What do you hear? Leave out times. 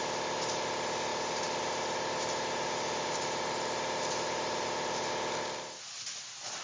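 Air-fed paint spray gun hissing steadily as it sprays black paint onto a panel, with a steady whistling tone running through the hiss.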